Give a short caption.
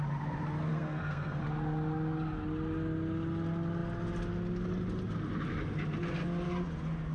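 Six-cylinder enduro race car's engine running hard, heard from inside the cabin, its pitch climbing several times as it accelerates, with tires skidding and squealing.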